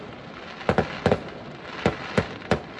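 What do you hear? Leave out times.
Fireworks display: a rapid, irregular stream of sharp bangs from bursting shells over a continuous noisy din.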